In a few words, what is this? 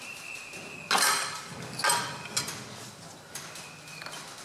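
fuel injector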